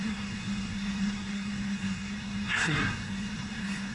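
Steady low hum of a running fan or appliance, with one fixed low tone. About three seconds in there is a single short, breathy vocal burst from a person.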